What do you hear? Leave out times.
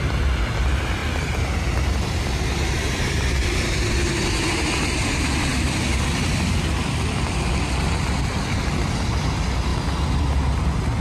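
Cars passing on a wet road, their tyres hissing through standing water, over a steady background of rain.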